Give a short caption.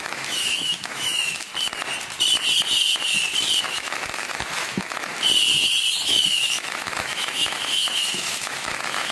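Consumer fireworks going off without a break: dense crackling and sharp pops that begin abruptly, with a high shrill whistle recurring many times throughout.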